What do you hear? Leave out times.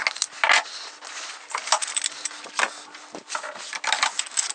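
Cordless drill driving pocket-hole screws into plywood in three short bursts, each a high whine that falls away as the trigger is let off. Scattered light knocks and rubbing follow as the joined boards are handled.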